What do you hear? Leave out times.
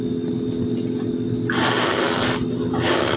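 A mouthful of cornstarch being chewed, with faint small crunches.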